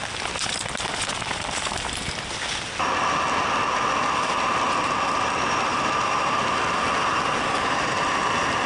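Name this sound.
camping stove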